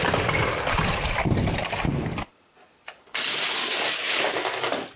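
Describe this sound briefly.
Die-cast Hot Wheels cars running down orange plastic track and through the loop, clattering into the finish-line gate, in three runs.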